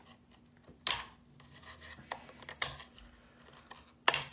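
Hard plastic clicks and scraping as a snap-out panel is worked loose from the body of a VISUO XS809W toy quadcopter. There are three sharp clicks about a second and a half apart, with light scratching and rubbing between them.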